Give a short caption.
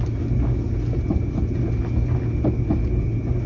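Car driving, with a steady engine and road rumble.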